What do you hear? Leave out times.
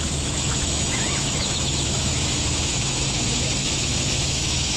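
Steady outdoor insect chorus: an even high-pitched drone that holds at the same level, with a low hum beneath it and a few faint short chirps.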